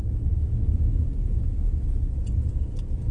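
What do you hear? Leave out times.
Steady low rumble of a moving road vehicle, its engine and road noise heard from on board, with a few light ticks and knocks.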